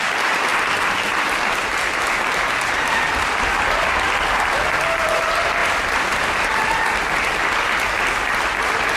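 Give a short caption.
Audience applauding, a dense steady clapping that holds at an even level throughout.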